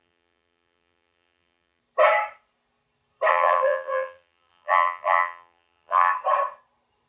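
A dog barking loudly in short bursts, mostly in quick pairs, starting about two seconds in.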